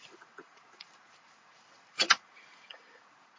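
Two quick metallic clicks close together about two seconds in, otherwise near silence: a hairpin cotter pin being worked out of a mower deck's lift-cable linkage.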